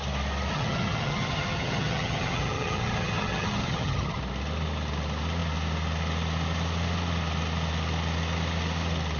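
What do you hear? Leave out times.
Stock Jeep Cherokee XJ's 2.5 turbo diesel pulling steadily as it drives through a mud hole.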